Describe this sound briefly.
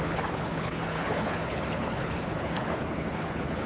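Wind rushing over the microphone.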